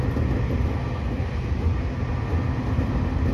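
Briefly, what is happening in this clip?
Seibu 2000 series electric train running at speed, heard from inside its driver's cab: a steady rumble of wheels on rail and running gear.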